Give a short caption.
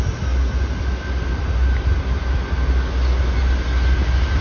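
Class 158 diesel multiple unit pulling away, its engine giving a low rumble under power.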